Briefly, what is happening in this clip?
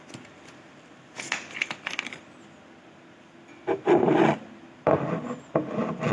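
Water poured from a plastic bottle into a cup, with scattered knocks and crackles as the bottle and cup are handled.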